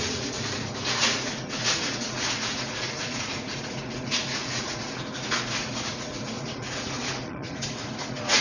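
Short rustling, crinkling noises of a small plastic bottle or pack being handled, coming about once a second, over a steady low hum.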